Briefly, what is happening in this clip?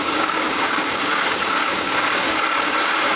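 Automatic car wash heard from inside the car: rotating polyethylene brushes and water spray scrubbing over the bodywork and rear window.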